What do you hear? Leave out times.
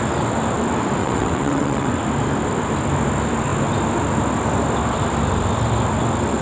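Distant UH-60 Black Hawk helicopter flying at altitude: a steady, even low rotor and engine rumble.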